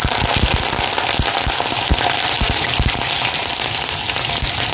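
Fresh curry leaves hit hot oil in a kadai of tempering spices and sizzle and splutter all at once, with mustard seeds popping. Many sharp pops crackle through a steady hiss, thickest in the first second.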